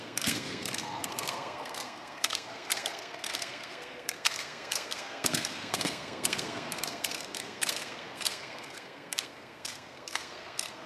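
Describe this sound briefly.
M1903 Springfield rifles being handled in an exhibition drill.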